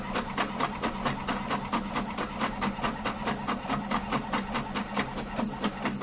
Sound effects > Objects / House appliances
Recorded on TASCAM - DR-05X. My HP printer at home.